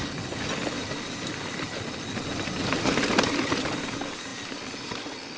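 Mountain bike on a forest trail, its conventional pawl-type rear freewheel hub ratcheting in a steady buzz while coasting, over the rumble of the tyres on the dirt.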